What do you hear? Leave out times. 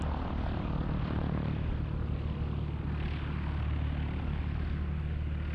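Cessna Citation business jet landing, its twin turbofans whining.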